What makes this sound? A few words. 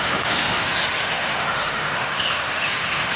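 bird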